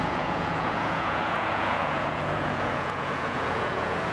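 Bugatti Veyron's quad-turbocharged 8.0-litre W16 engine as the car drives past: a steady engine note under a rush of noise that swells to a peak about halfway through.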